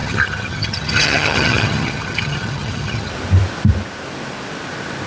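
Sea water splashing and gurgling around a paddled skin-on-frame kayak, with one loud splash about a second in and two low thumps just before four seconds.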